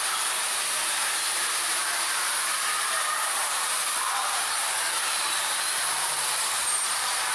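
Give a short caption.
Electric bumper cars driving around the rink.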